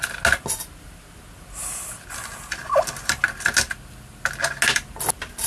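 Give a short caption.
Plastic keycaps clacking as they are pressed back onto a Monterey K101 keyboard's blue Alps switches: short clusters of sharp clicks with quiet gaps between.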